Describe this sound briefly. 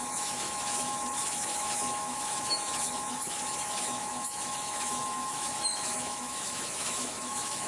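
Automatic multi-colour UV tube screen printing machine running.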